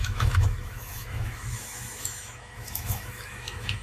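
A few computer keyboard keystrokes, most in the first second, with a couple more later, over a steady low rumble of background noise.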